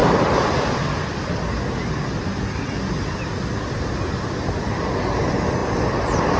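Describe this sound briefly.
Small surf breaking and washing up a sandy beach, a steady hiss of water that swells and fades in three slow surges.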